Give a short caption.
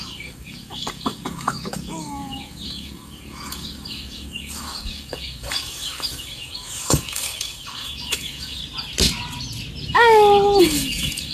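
Chickens clucking and squawking in short falling calls, with birds chirping.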